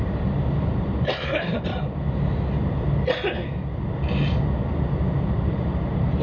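Tugboat's diesel engines running steadily, a loud low drone heard on board. A few short vocal sounds like coughs cut in over it.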